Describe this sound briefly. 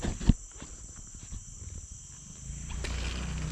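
A steady, high-pitched chorus of insects, with a few clicks and knocks as a fishing rod and reel are handled.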